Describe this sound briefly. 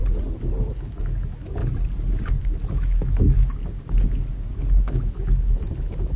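Wind rumbling on the microphone in gusts, over water slapping against a plastic fishing kayak's hull, with a few light knocks.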